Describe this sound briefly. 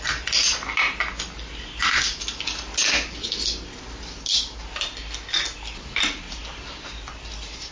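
Hard plastic lid being cut open to make a hole for a bulb socket.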